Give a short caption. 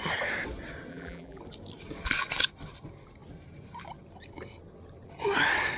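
A large tarpon thrashing at the surface beside the boat: irregular bursts of splashing.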